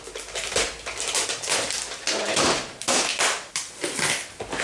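Gift-wrapping paper being handled: irregular crinkling and rustling with sharp crackles, loudest about two and a half to three and a half seconds in.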